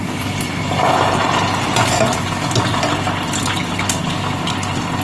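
Freshly boiled pelmeni, still wet from the broth, sizzling in hot oil in a frying pan as they are added, with a few light clicks of the utensil against the pan.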